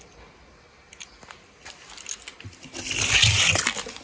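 Crunching and rustling of loose material being stirred, beginning about two seconds in and growing louder, with a short knock near the end.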